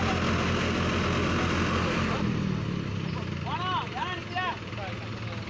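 Diesel engines of a Deutz-Fahr 55 hp 4WD tractor and a Mahindra tractor running under load as they pull a loaded trailer out of mud, growing fainter. A few short shouts from onlookers come in around three and a half to four and a half seconds in.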